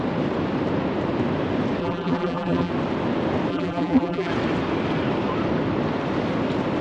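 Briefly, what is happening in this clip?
Steady rush of fast-flowing river current and choppy water against the boat, mixed with wind on the microphone.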